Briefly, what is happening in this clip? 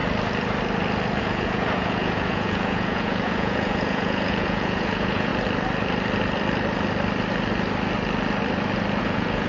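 Steady drone and rumble of a CSX intermodal freight train, its diesel locomotives pulling trailer and container cars across a steel truss bridge.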